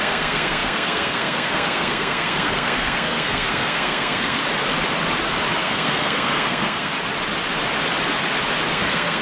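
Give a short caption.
Forest creek running over rocks: a steady rush of water.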